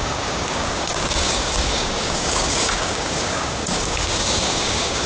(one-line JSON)
{"title": "Musapstan Forest Park, Zadar, Croatia", "date": "2020-03-21 15:03:00", "description": "I walk through the woods with my family", "latitude": "44.13", "longitude": "15.28", "altitude": "75", "timezone": "Europe/Zagreb"}